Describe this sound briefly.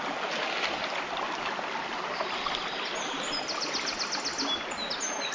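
Shallow stream running steadily over stones.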